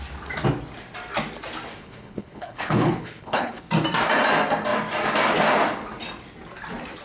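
Kitchen cookware being handled: a metal baking tray and pans clattering, with a few sharp knocks and a louder stretch of rough scraping noise around the middle.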